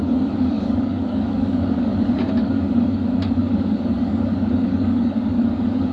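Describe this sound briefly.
Hyundai 215L crawler excavator's diesel engine running steadily as it digs and dumps heavy mud soil, with a few light knocks scattered through.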